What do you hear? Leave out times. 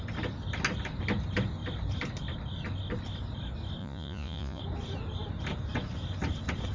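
Crickets chirping in a fast, even pulse, with scattered sharp taps and clicks and a few short chirping calls over a low steady rumble.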